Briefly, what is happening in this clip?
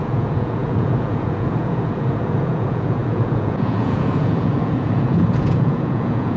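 Steady low rumble and hiss of a car's road and engine noise, heard from inside the cabin while driving.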